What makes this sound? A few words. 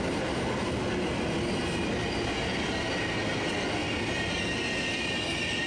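train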